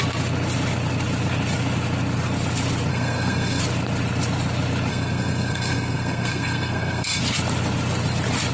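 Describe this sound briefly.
A spade digging into soil: irregular scraping and crunching strokes as the blade is pushed into the earth and levered around a hogweed root.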